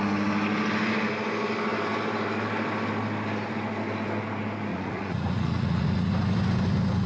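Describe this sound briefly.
Tandem-rotor helicopter's rotors and engine running loudly in flight.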